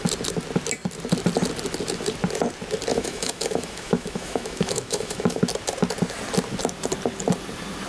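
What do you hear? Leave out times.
Light clicks and clatter of hand tools and metal parts being handled, as radiator hose clamps are tightened with a socket tool and a screwdriver.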